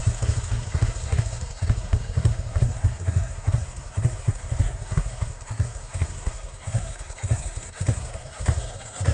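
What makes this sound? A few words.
motorcycle engine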